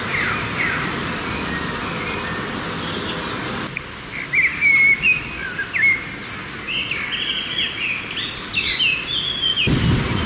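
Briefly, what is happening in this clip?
Outdoor ambience: small birds chirping and singing in short phrases over a steady low background noise, the background changing abruptly a few times.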